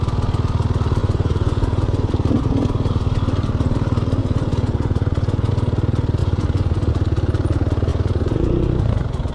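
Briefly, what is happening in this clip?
Dirt bike engine running steadily while the bike is ridden along a rough dirt trail, heard from a camera on the bike. Knocks and rattles from the trail break in now and then.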